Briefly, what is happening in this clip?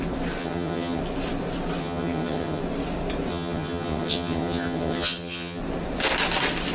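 A potato chip being bitten and chewed.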